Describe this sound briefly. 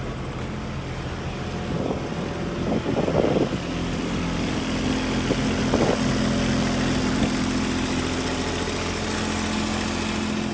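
Kubota U27 mini excavator's diesel engine idling steadily.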